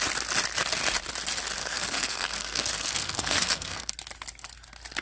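Clear plastic bag crinkling and rustling as it is handled and opened. The crinkling is dense for about four seconds, then thins to scattered crackles.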